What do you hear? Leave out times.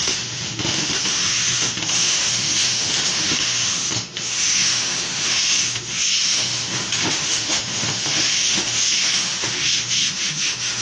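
A cloth rubbed back and forth over self-adhesive contact paper, pressing it flat onto a glass tabletop: a dry swishing hiss in repeated strokes.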